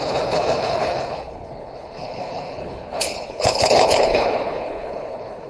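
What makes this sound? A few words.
airsoft gun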